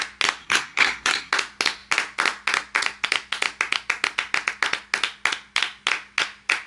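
Hands clapping in a steady rhythm, sharp single claps at an even pace of about three a second.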